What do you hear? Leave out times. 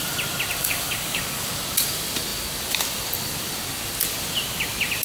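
A quiet background broken by a dozen or so sharp, separate clicks at uneven intervals, with a few short runs of quick, high ticking.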